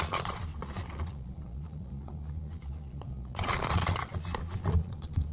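Tarot cards being shuffled and handled, in two bursts of rustling with small clicks, one at the start and another about three and a half seconds in.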